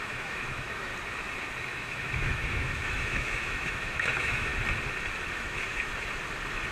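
Steady rushing of river whitewater from a rapid, with a low rumble on the microphone that swells from about two seconds in and a faint knock about three and a half seconds in.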